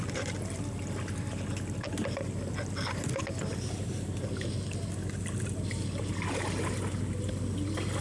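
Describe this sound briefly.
Steady low drone of a boat engine, with scattered light knocks and clicks of fishing rods and tackle handled in a small boat.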